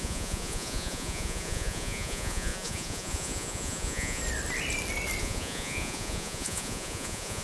Frickenhausen, Deutschland - Ants make a rustling noise.
Ants. A great many of ants make them hearable.
Sony PCM-D50; Rec. Level 5; 120°
Landkreis Esslingen, Baden-Württemberg, Deutschland, 30 March 2021